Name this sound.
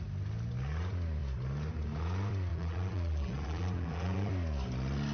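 dune buggy engine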